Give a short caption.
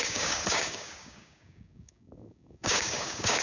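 Shots from an M4-style 5.56 mm carbine, each sharp crack trailing off briefly.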